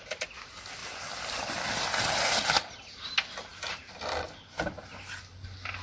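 Canvas of a Rhino Rack Batwing awning rustling and swishing as a wing is swung open, swelling for about two seconds and stopping abruptly about two and a half seconds in, followed by faint taps and footsteps.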